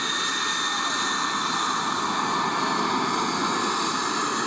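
Aero L-39 Albatros jet trainer's turbofan engine running as the jet taxis past: a steady rushing jet noise with a high whine that fades over the first second or two.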